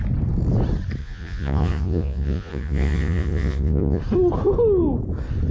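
Steady low rumble of wind and sea noise on the microphone. About four seconds in, a man's voice rises and falls in a wavering, wordless hum.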